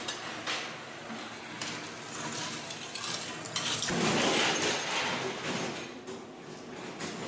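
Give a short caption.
Floor scraper machine driving its blade under ceramic tile and thinset mortar on a concrete slab: irregular surges of grinding and crunching as tile breaks up, with clinking of tile shards over a steady motor hum.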